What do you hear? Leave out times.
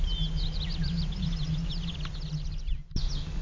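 Turkey yelping.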